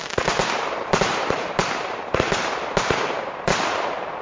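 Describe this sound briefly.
Nico Europe 'Performer' firework battery (a consumer cake) firing shot after shot, each a sharp bang that trails off in a hiss as the stars burst.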